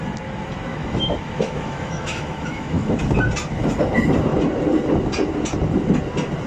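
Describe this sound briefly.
Electric local train accelerating to about 110 km/h, heard from inside the carriage.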